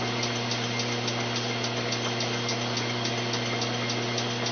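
Logan metal lathe running steadily: a constant low hum with a light, regular ticking about four or five times a second, while 320-grit abrasive paper is held against the spinning rifle barrel's muzzle to polish the crown.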